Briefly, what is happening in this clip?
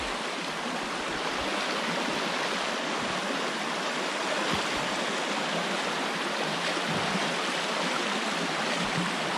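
A large spring's outflow rushing over rocks, a steady strong rush of water.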